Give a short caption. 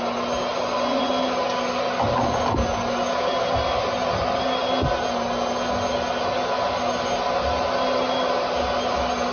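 Electric pump running steadily with a wavering motor whine as it pumps the water heater tank down.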